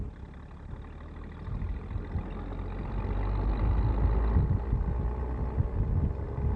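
Car engine and road noise heard from inside a moving car, growing louder about one and a half seconds in, with a faint whine that rises slowly in pitch.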